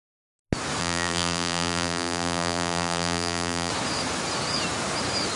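Silent for about a second, then an outdoor nature ambience starts abruptly: a steady hiss with a string of faint, short, high bird chirps.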